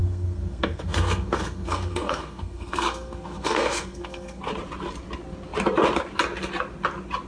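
Thin plastic bottle crackling and clicking in the hands, a run of sharp irregular clicks, as a small plant is pushed into its open end.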